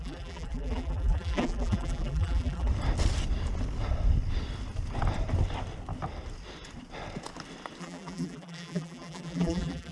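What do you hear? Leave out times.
A mountain bike rattling and clattering over rocks and roots on a rough trail descent, with a run of sharp knocks.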